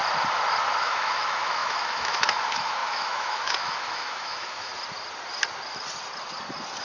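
Insects trilling steadily outdoors in summer: a high pulsing chirp and a higher continuous whine. Under them a broad hiss slowly fades away, and there are a few faint clicks.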